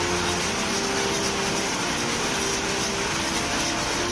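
Salmon processing line running steadily: a constant machinery hum with water rushing through the stainless-steel trough.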